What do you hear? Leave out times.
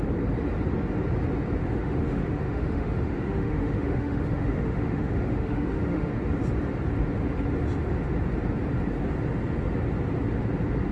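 Steady airliner cabin noise at cruise: the jet engines and rushing air make an even, unchanging drone heard from a window seat.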